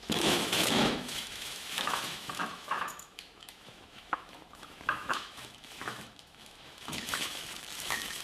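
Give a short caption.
Crate being unpacked by hand.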